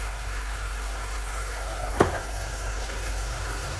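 Zucchini, cherry tomatoes and garlic sizzling gently in a frying pan over low heat, with a pot of pasta boiling alongside. There is one short knock about two seconds in.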